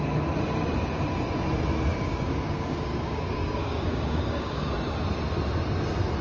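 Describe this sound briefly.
Madrid Cercanías electric commuter train running along an underground platform and into the tunnel. It makes a steady, loud rumble of wheels on rail with faint thin squealing tones over it, echoing in the enclosed station.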